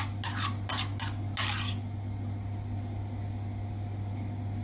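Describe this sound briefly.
Sharp clinks of a metal spreading knife: a quick run of about five.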